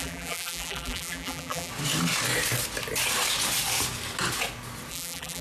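Rustling and handling of a cardboard camera box and its paper packaging, with scattered light clicks and taps as the box end is opened and a bundle of papers is pulled out.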